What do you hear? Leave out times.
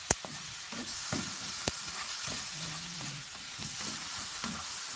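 Diced onion and bacon sizzling in butter in a nonstick frying pan as they are stirred, with a few sharp taps of the utensil against the pan.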